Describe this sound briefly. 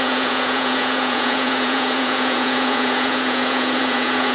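Vertical milling machine with a Volstro rotary milling head running steadily.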